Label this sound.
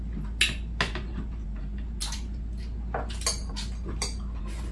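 chopsticks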